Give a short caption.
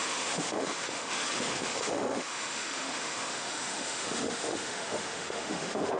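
An engine running steadily under wind noise.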